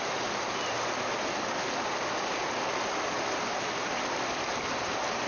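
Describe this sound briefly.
Small, shallow creek babbling over stones, sticks and a log: a steady, even rush of running water.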